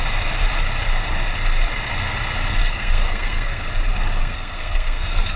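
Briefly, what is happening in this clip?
2015 KTM 690 Enduro R's single-cylinder engine pulling the bike along a dirt trail.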